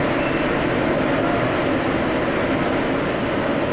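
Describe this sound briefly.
Steady murmur of indistinct voices with no clear words.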